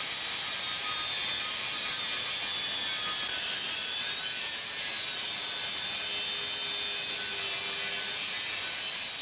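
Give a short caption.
Angle grinder cutting through steel box section.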